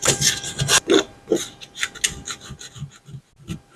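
220-grit sandpaper rubbed by hand along the wooden handle of a vintage Stanley sliding T-bevel: quick scratchy sanding strokes with the grain, the first one sharp and loudest. The strokes are busiest in the first second and thin out to faint ones by about three seconds in.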